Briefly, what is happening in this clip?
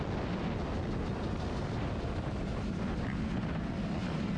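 Motorcycle engine running under way, over a loud steady rush of noise. Its pitch climbs and falls several times as it revs up and eases off.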